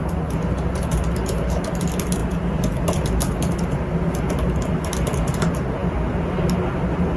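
Typing on a keyboard: a quick, uneven run of light key clicks over a low, steady room hum.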